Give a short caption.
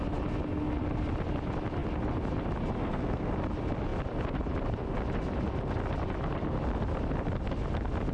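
Motorboat engine running steadily under way.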